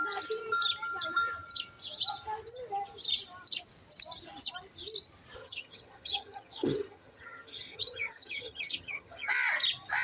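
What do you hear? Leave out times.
Birds chirping outdoors: many short, high chirps all through.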